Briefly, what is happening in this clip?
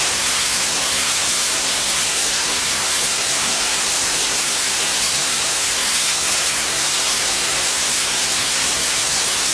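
Loud, steady static hiss, like white noise, filling the whole track with no speech audible.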